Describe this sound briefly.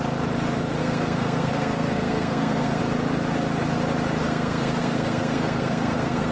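Ride-on miniature railway train running steadily, heard from aboard: an even mechanical drone with no clear beat.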